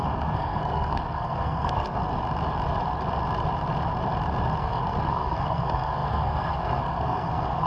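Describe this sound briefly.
Steady wind rush and road rumble on a bike-mounted action camera while cycling on asphalt.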